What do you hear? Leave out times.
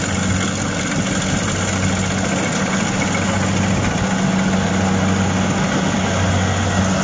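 Kubota DC-70 PLUS combine harvester's diesel engine running steadily while it cuts and threshes rice.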